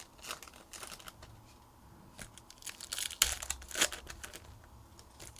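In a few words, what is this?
card pack wrapper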